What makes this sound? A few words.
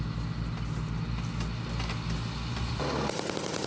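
machine gun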